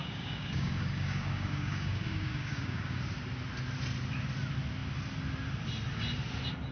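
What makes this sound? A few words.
engine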